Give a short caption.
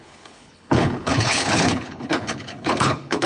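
A deer carcass is dragged over dry leaves with a rustle.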